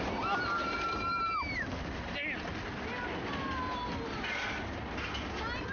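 Riders yelling, with one long high-pitched scream held for about a second near the start and shorter cries later. Underneath is the steady rumble of the roller coaster car running along its track.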